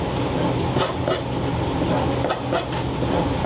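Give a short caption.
Commercial kitchen work: metal utensils clinking and tapping against pans and dishes over a steady hiss and hum.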